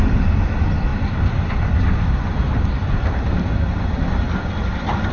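Freight train of open box wagons rolling past and away, a steady low rumble of wheels on the rails with a few faint clicks, easing slightly as the last wagon draws off.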